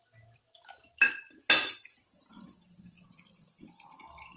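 Two sharp clinks of hard kitchenware knocking together, about half a second apart, each ringing briefly, followed by faint handling noises.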